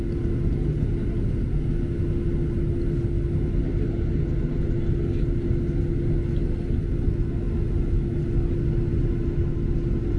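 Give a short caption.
Cabin noise of a Boeing 737-800 taxiing with its CFM56-7B turbofans at low power, heard from a seat over the wing: a steady rumble with a constant hum.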